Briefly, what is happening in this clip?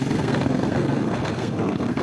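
Royal Enfield Classic 350's single-cylinder engine running as the bike rides along, a steady rapid pulse.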